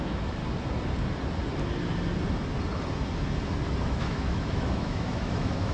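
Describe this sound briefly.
Steady low rumbling background noise of a large building interior, with no distinct events standing out.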